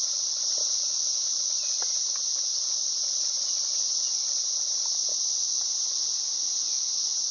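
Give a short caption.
A steady, unbroken, high-pitched drone of an insect chorus, such as crickets or katydids.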